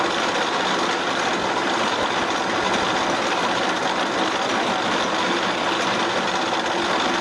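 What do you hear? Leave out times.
SXA55 CNC bevelling machine's milling cutter cutting a bevel along the edge of a steel H-beam: a loud, steady machining noise with a constant hum running through it.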